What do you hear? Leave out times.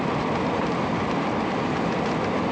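Steady rush of engine and airflow noise inside the cabin of an Airbus A320 airliner on final approach, heard from a window seat behind the wing.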